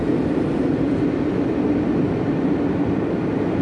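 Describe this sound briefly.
Madrid Metro electric train pulling out of an underground station.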